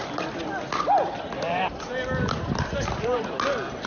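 Paddles striking a hard plastic pickleball in a fast rally: a string of sharp, hollow pops at uneven gaps, the loudest near the end. Players' voices call out between the hits.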